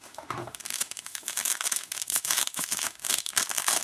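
Foil wrapper of a trading-card pack being torn open and crinkled by hand, in quick, irregular crackles.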